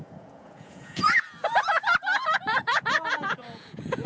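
A bucket of ice water dumped over a person's head, with a splash about a second in, followed by rapid high-pitched yelps and laughter at the shock of the cold.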